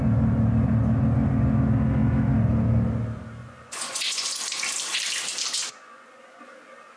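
Water running hard from a wall tap over a person's hands: an even hiss that starts abruptly about four seconds in and cuts off about two seconds later. Before it, a low steady drone fades out.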